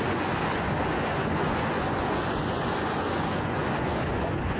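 Whitewater rushing and splashing close around a kayak running down a rocky slide, a loud steady wash of water noise.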